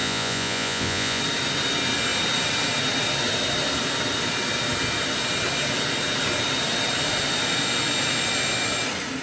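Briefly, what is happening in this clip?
Ridgid 10-gallon wet/dry shop vacuum with a 6-peak-horsepower motor, running steadily while its hose cleans carpeted stairs: a rush of air with a steady high whine, broken by a few brief knocks.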